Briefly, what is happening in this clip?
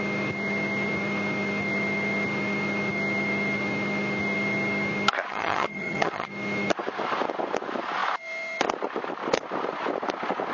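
Single-engine propeller airplane's engine running as it taxis, heard inside the cockpit. A steady hum breaks off several times, with crackling in the breaks.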